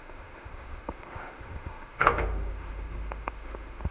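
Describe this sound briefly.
Rain pattering on a car's roof and windshield, heard from inside the cabin, with scattered sharp drop ticks.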